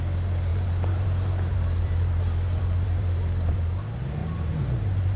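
Bugatti Divo's quad-turbocharged 8.0-litre W16 idling with a steady low hum, then revved once about three and a half seconds in, the pitch rising and falling back.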